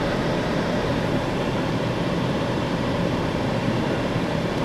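Steady rumble and hiss inside a car's cabin, the sound of the vehicle running, with no distinct events.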